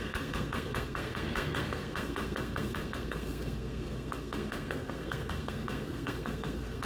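Brown colored pencil making quick short strokes on paper laid on a clipboard, a sharp tick with each stroke at about four a second, pausing for about a second midway before going on.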